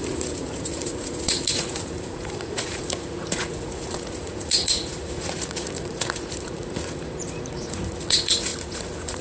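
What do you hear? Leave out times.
Three sharp, loud clicks.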